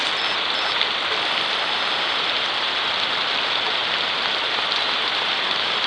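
Steady rain falling, an even hiss with an occasional single drop tick.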